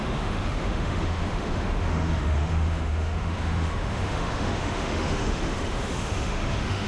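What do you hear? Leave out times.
Steady city street ambience: road traffic noise with a heavy low rumble, heard from a moving bicycle.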